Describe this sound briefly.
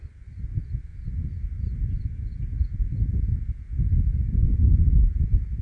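Outdoor ambience dominated by wind buffeting the microphone.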